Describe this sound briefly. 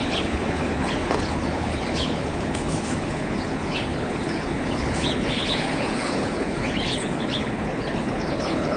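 Small wild birds chirping: scattered short, high call notes throughout, over a steady low background hiss.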